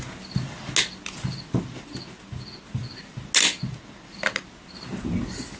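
Sharp plastic clicks and taps from a powdered-formula tin, its plastic scoop and lid being handled, three clear clicks with the loudest about three seconds in, and soft handling noise between them.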